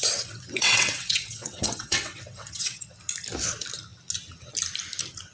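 Close chewing and mouth sounds of people eating pasta, with scattered soft smacks and small clicks.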